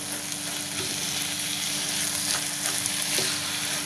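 Vegetables sizzling in oil in a nonstick pan while a spatula stirs and scrapes through the cabbage and peas, the stirring getting a little louder about a second in.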